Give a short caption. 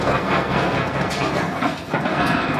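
1897 Whitcomb eight-foot metal planer, belt-driven from a line shaft, taking a cut on a metal workpiece.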